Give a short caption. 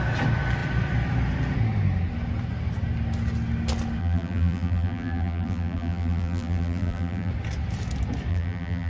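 Steady low rumble of a running engine.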